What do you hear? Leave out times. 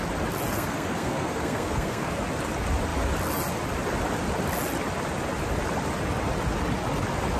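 River water rushing steadily over rocks in small rapids, an even rush with no changes.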